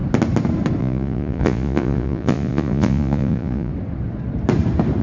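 Aerial firework shells bursting overhead: sharp bangs at irregular intervals, three in quick succession about a third of a second in, then single bangs spaced out, the last near the end.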